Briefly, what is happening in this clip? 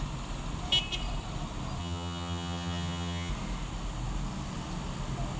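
City street traffic: a steady rumble of car and motorcycle engines, broken by a few short horn toots.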